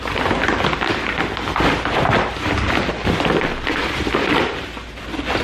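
Stiff paper mailing bag crinkling and rustling as hands rummage inside it and draw out the contents, in irregular crackles with one sharper crackle at about four and a half seconds.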